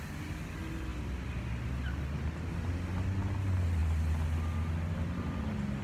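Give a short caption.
Car traffic passing on the street.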